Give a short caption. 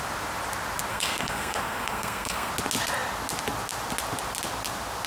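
Wood campfire crackling.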